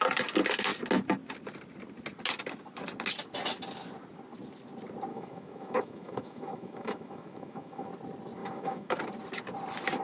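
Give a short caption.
Desk tidying: irregular light taps, clicks and paper rustles as papers, a notebook and other small objects are picked up and put down on a desk.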